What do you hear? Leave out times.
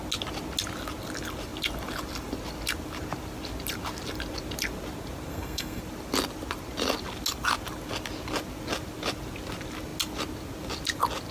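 Close-up chewing and biting of crispy pata (deep-fried pork leg), with irregular sharp crunches from the crisp skin.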